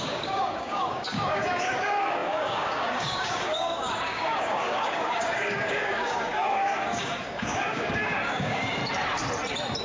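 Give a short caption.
A basketball game in a large gym: a ball dribbling and bouncing on the hardwood court while spectators chatter and call out.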